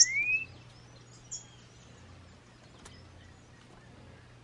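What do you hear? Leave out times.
Green-winged saltator (trinca-ferro) singing.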